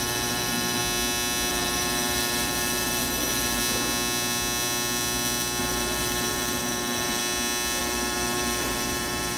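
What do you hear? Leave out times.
AC TIG welding arc on cast aluminum: a steady electrical buzzing hum.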